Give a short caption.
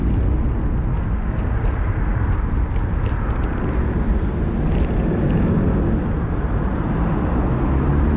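Busy street traffic heard from a bicycle-mounted camera: a steady rumble of road noise.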